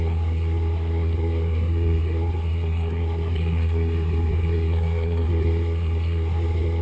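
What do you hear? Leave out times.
1974 Cessna 172's four-cylinder Lycoming O-320 engine and propeller droning steadily in flight, heard from inside the cabin. The sound is a constant low drone with no change in power.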